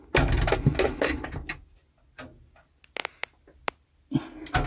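Handling noise of a plastic shaving soap tub being put back on a shelf: rubbing and knocks in a short burst, then a few sharp clicks, then another brief knock and rustle near the end.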